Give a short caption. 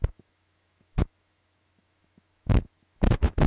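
Handling noise.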